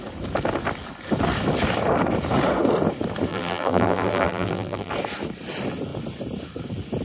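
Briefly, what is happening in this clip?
Wind rushing over a phone's microphone while skiing downhill, with the scrape of skis carving across packed snow rising and falling in surges.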